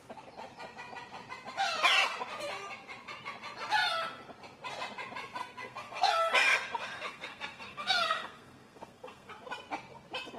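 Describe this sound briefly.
Free-range chickens, hens and a rooster, calling repeatedly.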